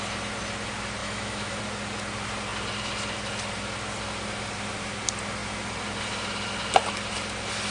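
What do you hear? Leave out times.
A few light clicks and taps of a smartphone being handled.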